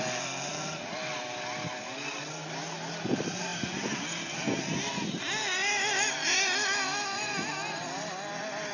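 Several small combustion engines of radio-controlled off-road cars lapping a dirt track, their buzzing pitch rising and falling as they rev and back off through the turns. A few short knocks come around the middle.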